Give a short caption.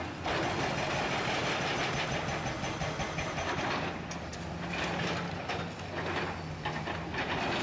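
Diesel demolition excavators running under load, with concrete crunching and rubble falling as the machines break up the building.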